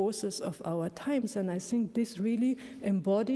Tiergarten, Berlin, Deutschland - steyerle&lucas
Berlin, Germany, 6 February 2016